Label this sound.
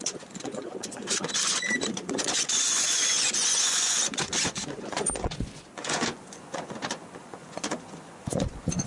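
drill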